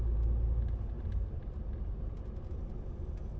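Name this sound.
lorry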